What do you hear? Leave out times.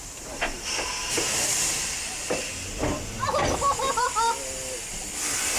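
Saddle-tank steam locomotive blowing steam from its cylinder drain cocks.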